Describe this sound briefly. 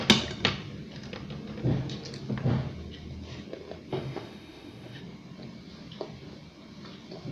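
Clinks and knocks of a plate as rice is gathered and scooped by hand.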